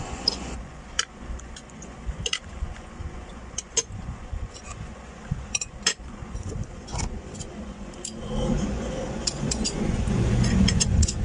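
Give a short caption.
Metal spoon and fork clinking and scraping against a plate while rice and stewed pork are eaten, in sharp, irregular clicks.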